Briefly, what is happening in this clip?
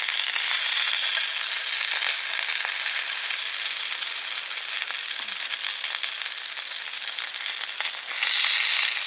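Food frying in a pan on a camp stove.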